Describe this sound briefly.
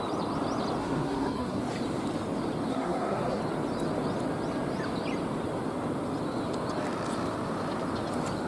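Outdoor ambience.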